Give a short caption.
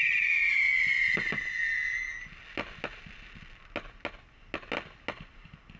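Fireworks going off in a quick, irregular string of sharp bangs with crackling between them.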